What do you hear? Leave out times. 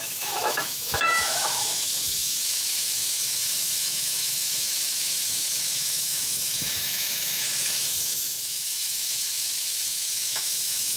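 Bacon rashers and bread frying in pans on a gas hob: a steady hiss of sizzling fat.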